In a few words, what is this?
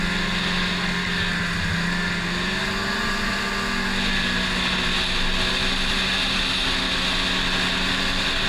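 snowmobile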